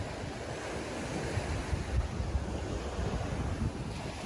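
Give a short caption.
Strong surf washing up on a sandy beach, with wind buffeting the microphone in low rumbling gusts.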